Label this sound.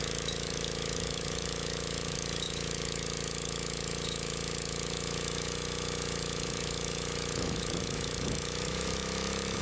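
small engine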